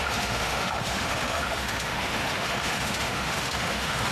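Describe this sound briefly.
Kubota B2100 compact tractor's three-cylinder diesel running steadily under load while its rear rotary tiller churns through soil and stones, a loud continuous crunching and rattling with many small clicks over the engine hum.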